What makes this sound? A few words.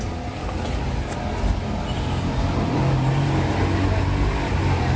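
car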